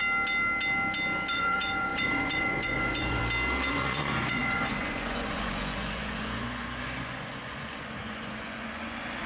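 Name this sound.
train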